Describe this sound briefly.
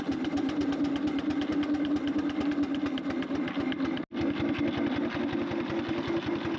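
4-inch scale Foster steam traction engine driving along in big wheel, its exhaust chuffing in rapid, even beats over the clatter of its motion, working on about 60 psi of steam.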